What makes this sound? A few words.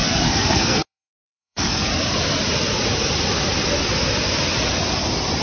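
rushing noise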